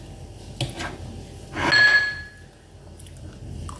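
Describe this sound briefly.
A metal spoon clinking against a plate a few times while scooping food.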